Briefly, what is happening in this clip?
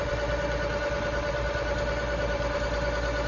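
Kubota DC-105X rice combine harvester's diesel engine running steadily while its unloading auger discharges grain into a truck. It is a constant drone with a steady hum above it and no change in pitch.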